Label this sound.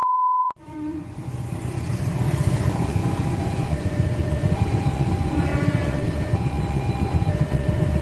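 level crossing alarm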